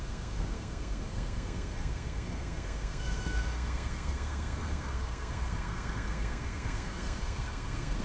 Binckhorstlaan, Den haag
Flag pole, contact microphones